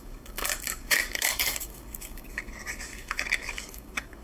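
Sharp plastic clicks and crinkly rustling as a Zuru Toy Mini Brands plastic capsule and its wrapping are handled and opened. The loudest clicks come in a quick cluster about a second in, with lighter crinkling after.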